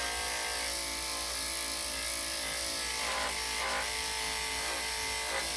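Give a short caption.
Electric dog grooming clippers with a #7 blade running steadily, a constant motor buzz.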